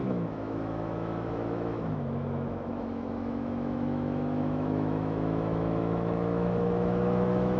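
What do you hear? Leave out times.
Aprilia Tuono 660's parallel-twin engine accelerating through the gears.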